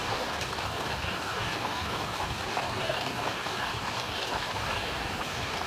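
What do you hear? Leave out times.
Shallow snowmelt stream running steadily over stones, a continuous babble of rippling water.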